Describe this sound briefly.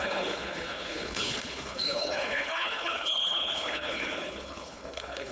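Futsal game in a sports hall: players' voices calling across the court, with the ball being kicked and bouncing on the wooden floor, all echoing in the large hall.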